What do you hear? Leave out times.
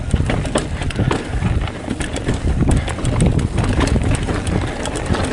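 Mountain bike riding over a rocky trail: the tyres and frame knock and clatter over rocks, with many sharp rattles. Wind buffets the microphone in a heavy rumble that swells and fades.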